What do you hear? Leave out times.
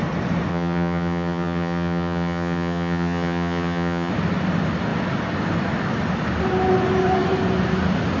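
Steady low rumble of vehicle traffic.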